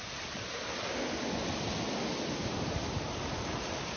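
Ocean surf washing up over a rocky shore, the wash swelling about a second in and staying loud, with wind rumbling on the microphone.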